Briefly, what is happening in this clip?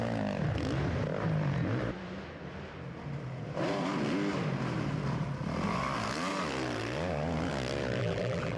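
Several 500 cc motocross bikes racing, their engines revving up and down over and over as the riders work the throttle through turns and jumps.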